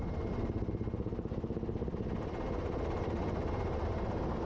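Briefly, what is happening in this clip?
Mil Mi-8/Mi-17 twin-turbine transport helicopter in flight: steady rotor and turbine noise heard from inside the cabin.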